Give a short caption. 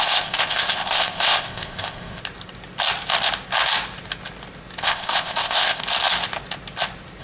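ShenShou 5x5 speedcube being turned fast by hand.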